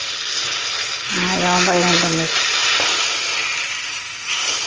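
Sugar bubbling and sizzling as it browns in a hot frying pan, while a rice cake is rolled through it with a fork. The sugar is not yet melted enough to stick to the cake.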